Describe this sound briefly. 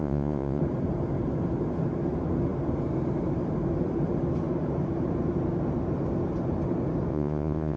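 Steady cabin noise inside a Boeing 737 MAX 8 in flight: an even rush of air with a steady low hum from its CFM LEAP-1B engines, unchanging throughout.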